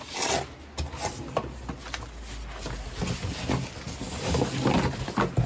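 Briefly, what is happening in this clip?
Cardboard and packing paper being handled while a shipping carton is unpacked.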